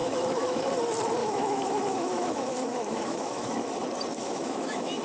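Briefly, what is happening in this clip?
Electric motor of a Razor go-kart whining.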